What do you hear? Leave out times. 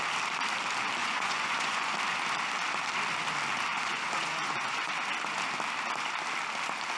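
Large audience applauding steadily.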